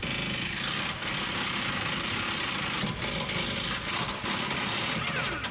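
Air impact wrench running in several bursts with short breaks between them, spinning nuts off a truck's transmission crossmember.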